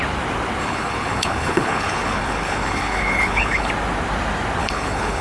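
Steady outdoor background hiss and low rumble, with a few faint high chirps from a small bird: a brief call near the start, then a held thin note and short rising chirps around the middle. Three sharp little clicks stand out, two close together about one and a half seconds in and one near the end. The pheasants themselves do not call.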